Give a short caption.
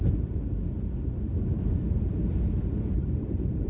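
Steady low rumble of a car driving at highway speed, heard from inside the cabin: engine and tyre noise at an even level.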